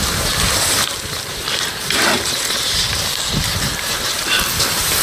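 Spatula and spoon stirring and scraping a thick saucy braise in a cast-iron cauldron over a fire, a few short sharp scrapes and knocks over a steady rushing background.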